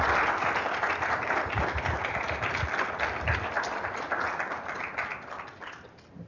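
Audience applauding, many hands clapping, fading away over the last two seconds.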